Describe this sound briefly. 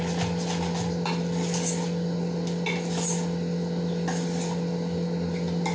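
Wire whisk stirring thick cake batter in a metal bowl, with a few light clinks of the whisk against the bowl's side. A steady low hum runs underneath.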